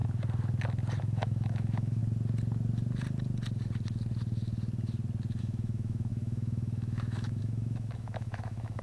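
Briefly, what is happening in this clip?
A small engine running steadily, with its speed changing briefly a few times.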